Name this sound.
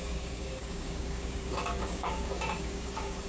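compressed air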